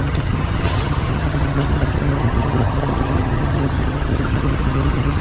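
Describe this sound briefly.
Steady low rumble of a 2017 Toyota 4Runner's running 4.0 L V6, heard from inside the cabin. A few light clicks come through on top.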